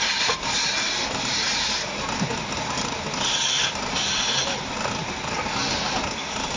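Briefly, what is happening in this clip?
Small wood lathe running, with a hand-held turning chisel cutting into the spinning wooden spindle: a scraping hiss of cutting that comes and goes in short stretches as the tool is pressed in and lifted off, over the steady mechanical running of the lathe.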